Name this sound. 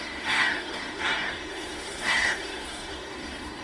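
train horn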